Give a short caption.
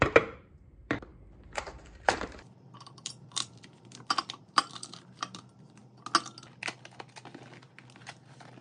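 Aluminium coffee capsules being handled and dropped into a glass jar, with cardboard capsule boxes being torn open: an irregular run of clicks, clinks and crinkles.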